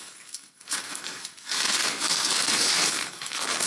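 Plastic bag crinkling and rustling as it is handled and pulled open, faint at first and louder from about two seconds in.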